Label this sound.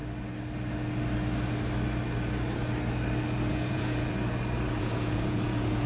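3D printer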